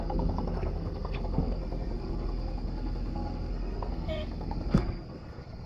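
Sailboat's outboard motor running steadily at low speed; about four and a half seconds in there is a sharp clunk, and the low engine rumble drops away, as when the motor is throttled back or shifted out of gear.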